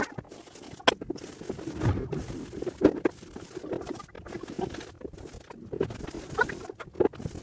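Brush dabbing paint onto a ceiling: irregular soft taps and scuffs, with a few sharper clicks about once a second.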